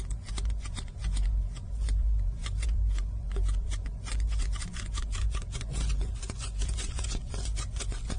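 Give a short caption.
Fingertips and nails tapping and scratching on two thin aluminium drink cans held up to the microphone: a rapid, unbroken patter of light clicks and crinkly scrapes.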